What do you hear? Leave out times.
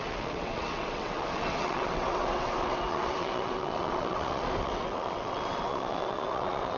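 Boeing C-40C's twin CFM56-7 turbofans running at taxi power: a steady jet rumble with a thin whine on top.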